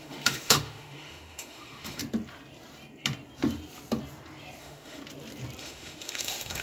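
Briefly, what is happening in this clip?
Wet squelching and trickling as grated radish is squeezed by hand, its juice dripping into a small steel bowl, with a few sharp clicks scattered through it.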